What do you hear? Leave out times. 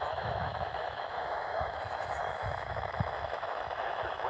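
Midland weather radio receiving a weak, distant NOAA Weather Radio broadcast: a faint announcer's voice buried in steady static hiss, thin and tinny through the small speaker.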